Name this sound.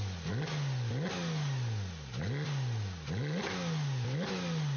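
car engine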